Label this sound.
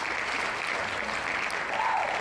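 applause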